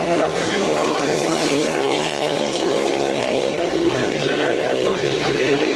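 Several grasstrack solo racing motorcycles with single-cylinder engines, running together at full throttle in a steady, dense mass of engine noise.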